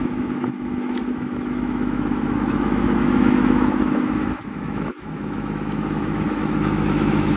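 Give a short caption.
Scania truck's diesel engine pulling away and accelerating.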